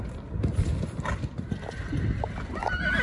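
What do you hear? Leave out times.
Horses cantering on a sand arena, a continual run of dull hoofbeat thuds.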